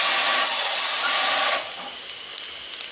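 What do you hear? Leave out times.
Marbled beef steaks sizzling on an Abien Magic Grill electric griddle.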